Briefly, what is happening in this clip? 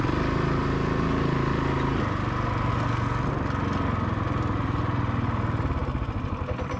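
Coleman CT200EX minibike's single-cylinder four-stroke engine running on the throttle while the bike is ridden, its pitch rising and falling with speed, exhausting through a home-built Flowmaster-style muffler.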